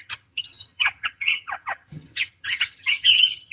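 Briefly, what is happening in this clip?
Stripe-throated bulbuls calling back and forth in a dense stream of quick chirps and short whistled notes.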